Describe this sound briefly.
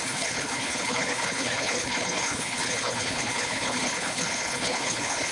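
End mill on a milling machine cutting 303 stainless steel, a steady machining noise with several fixed whining tones.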